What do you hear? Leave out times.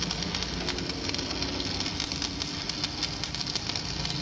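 Stick arc welding on steel plate: the electrode's arc gives a steady crackling sizzle, with a low engine-like drone underneath.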